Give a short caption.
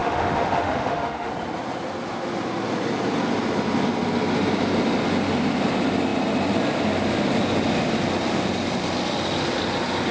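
London Midland Class 150 Sprinter diesel multiple unit running through a station: steady diesel engine and wheel-on-rail noise.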